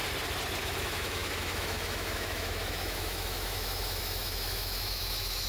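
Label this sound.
truck engine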